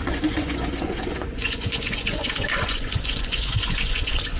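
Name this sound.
water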